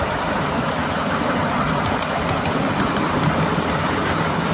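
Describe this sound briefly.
7¼-inch gauge miniature railway train running steadily, its steel wheels rumbling and clattering along the track, heard from the passenger cars behind a live-steam Britannia locomotive.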